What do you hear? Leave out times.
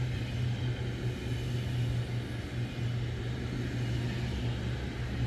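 A Siemens Vectron electric locomotive runs past hauling a long intermodal freight train of pocket wagons loaded with truck trailers.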